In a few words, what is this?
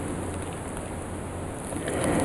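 handling noise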